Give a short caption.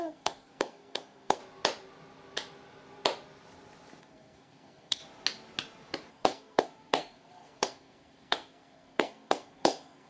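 A few short pitched voice sounds.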